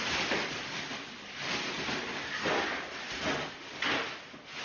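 Plastic garbage bags rustling and crinkling as trash is handled and stuffed, in uneven surges, with a sharp knock about four seconds in.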